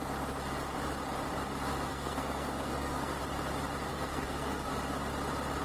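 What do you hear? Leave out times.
Honda Cross Cub CC110's single-cylinder four-stroke engine running steadily under way, heard from the rider's ears with wind rush.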